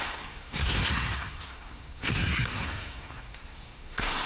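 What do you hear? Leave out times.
Aerial fireworks bursting one after another.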